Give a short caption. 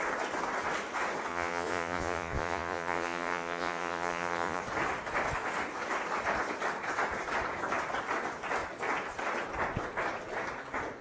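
Audience applauding.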